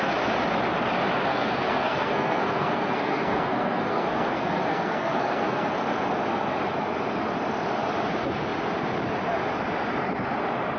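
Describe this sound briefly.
Steady, loud rushing vehicle noise.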